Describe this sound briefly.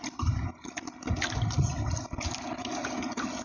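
Water sloshing, splashing and dripping around a small wooden boat as a wet net is hauled in over the side.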